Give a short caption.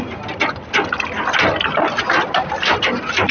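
Ducklings dabbling and drinking from a basin of water: irregular splashing and quick clicking slurps of bills in the water.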